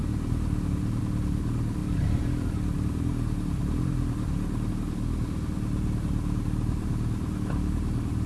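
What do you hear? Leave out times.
BMW RT motorcycle's boxer-twin engine.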